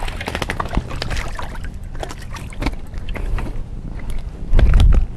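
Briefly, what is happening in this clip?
A canoe knocking and scraping against a plastic jet-ski float as it is pushed along by hand.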